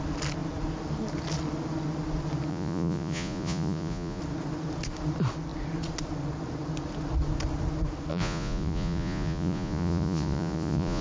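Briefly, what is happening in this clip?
A swarm of wild honeybees buzzing around a hive being cut out: a steady low hum, with scattered sharp clicks and knocks.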